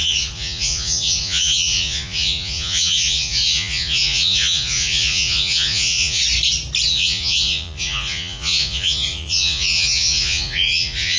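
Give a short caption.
Fischer's lovebirds chattering nonstop: a dense stream of rapid, high-pitched chirps and squawks.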